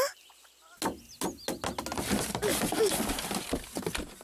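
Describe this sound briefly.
Objects knocking and clattering as a wooden drawer is rummaged through.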